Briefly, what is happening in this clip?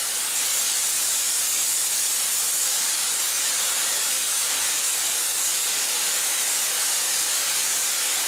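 BR Standard Class 7 'Britannia' steam locomotive 70013 Oliver Cromwell, standing still, letting off steam in a loud, steady hiss.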